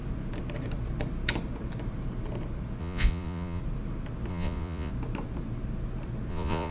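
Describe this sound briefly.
Irregular small metallic clicks and taps of a screwdriver and needle-nose pliers working a tight screw in the steel mechanism of a 1920s Monroe Model K mechanical calculator.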